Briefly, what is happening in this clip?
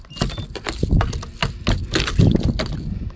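Irregular knocks and splashing while a hooked fat snook is fought and brought in to the boat.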